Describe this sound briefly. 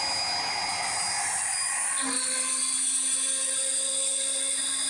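CNC router spindle running at high speed with a small end mill cutting a metal mold plate under a coolant drip: a steady high-pitched whine over rougher cutting noise.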